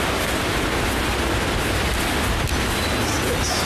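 Steady rushing of a river's running water, with a low rumble underneath and a faint click or two.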